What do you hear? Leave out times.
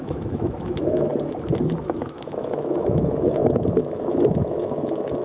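Underwater ambience heard through an action camera's waterproof housing: a constant fine crackling over a muffled, wavering low hum, with water swishing as the diver kicks down.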